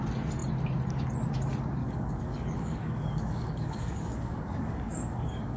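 Small songbirds giving a few short, high chips, about a second in and again about four and a half seconds in, over a steady low background rumble.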